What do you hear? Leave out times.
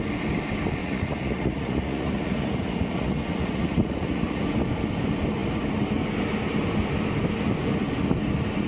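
A steady engine running without pause, mixed with wind noise on the microphone.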